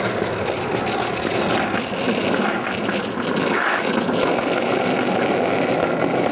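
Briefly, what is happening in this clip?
City street traffic: car engines running and vehicles passing, a steady loud din.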